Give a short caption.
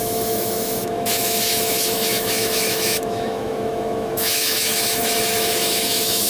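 Airbrush spraying a light mist coat of thinned red paint.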